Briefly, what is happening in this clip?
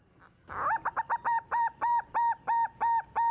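Zebra dove (perkutut) singing.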